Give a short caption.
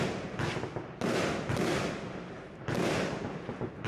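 A 25-shot, 25 mm consumer fireworks cake (Evolution Fireworks 2304 'Sunset') firing in quick succession.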